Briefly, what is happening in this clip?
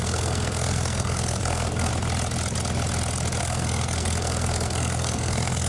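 P-51 Mustang's Merlin V-12 engine idling steadily on the ground, a deep, even drone with the propeller turning.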